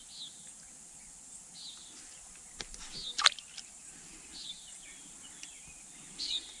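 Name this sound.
fish splash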